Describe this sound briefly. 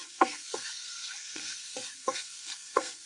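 Wooden spatula stirring chopped spinach frying in oil in an aluminium pot, knocking and scraping against the pot again and again over a faint sizzle.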